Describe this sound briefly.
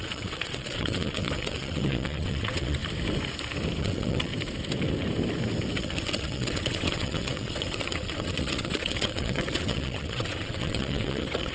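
Mountain bike riding downhill over a rocky dirt trail: tyres crunching on gravel and stones, with the bike rattling and clattering over the bumps. It gets louder.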